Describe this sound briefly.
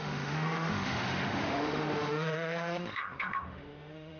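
Rally car passing at speed on a gravel stage: the engine runs hard over a loud hiss of gravel and tyres as it slides through the corner.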